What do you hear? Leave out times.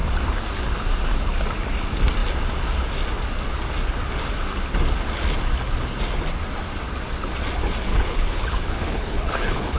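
Wind buffeting an action-camera microphone as a steady low rumble, over water lapping and splashing around a kayak as it is paddled.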